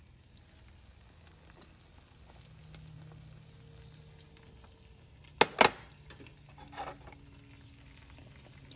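Scrambled egg and fresh bean sprouts sizzling in a non-stick frying pan as they are stirred with a wooden spatula. Two sharp knocks come close together about five and a half seconds in.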